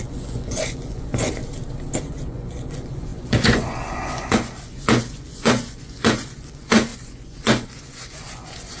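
Heavy-duty serrated scissors snipping through carbon fiber cloth with small, faint cuts. Then, from about halfway, six or so sharp knocks spaced roughly half a second to a second apart as a cardboard tube is handled on the workbench.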